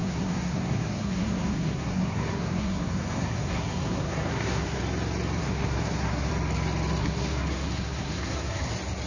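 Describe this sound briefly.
Mitsubishi rice combine harvester running steadily at work, a low engine drone.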